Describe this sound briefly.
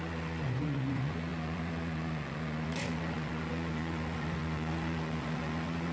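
Mondial desk fan running steadily with a low motor hum, fitted with a makeshift three-blade propeller cut down from a six-blade one.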